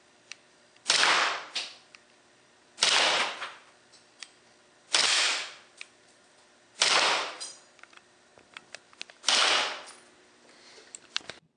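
Cybergun/VFC Smith & Wesson M&P 9C gas blowback airsoft pistol firing on full auto, in five short bursts about two seconds apart. Faint clicks fall between the bursts.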